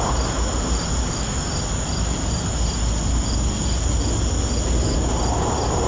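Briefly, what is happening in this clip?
Steady chorus of insects, several unbroken high trilling tones with one of them pulsing, over a low rumble.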